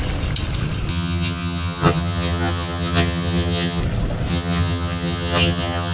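Battered potato chops deep-frying in hot oil: a steady sizzle dotted with small crackles and pops, with a sharper pop about one and a half seconds in.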